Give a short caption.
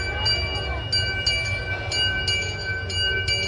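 Small 15-inch-gauge live-steam locomotive running with its train.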